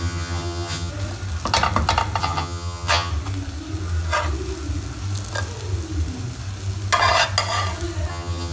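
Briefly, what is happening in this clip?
Pancake batter sizzling in a hot honeycomb-textured non-stick frying pan.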